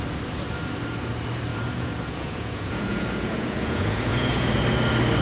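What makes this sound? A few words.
reversing alarm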